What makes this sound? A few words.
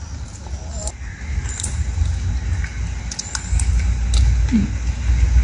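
monkey eating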